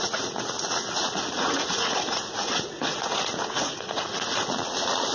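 White packing wrap around a handbag's shoulder strap crinkling in irregular crackles as it is handled and unwrapped.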